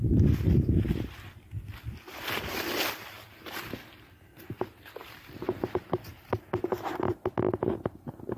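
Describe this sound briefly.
Footsteps crunching through dry cut brush and dead stalks.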